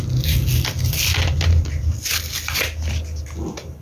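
Fingers picking at a lip balm's small plastic packaging, a run of crinkles and sharp clicks with the strongest crackles about a second and a half and nearly three seconds in. The packet is not opening.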